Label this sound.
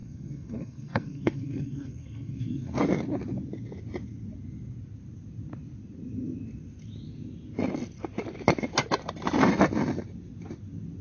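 handling noise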